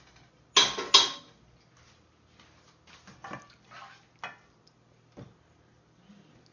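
Dishes and metal cutlery clattering: a loud double clash about half a second in, then a few lighter single clinks.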